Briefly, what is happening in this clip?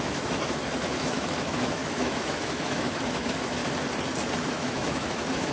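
Fast floodwater rushing down a street in heavy rain: a dense, steady rush of water with a faint low hum underneath.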